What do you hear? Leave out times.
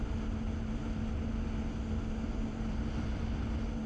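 Jet ski engine running steadily at cruising speed, a constant drone over a rushing haze of water and wind noise.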